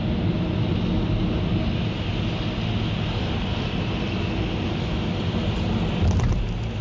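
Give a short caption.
Steady car running noise heard from inside the cabin while driving: low engine and tyre rumble with road hiss. A few brief clicks.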